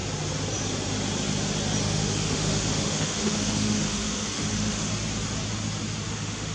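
A steady low motor hum under a broad hiss, swelling slightly partway through.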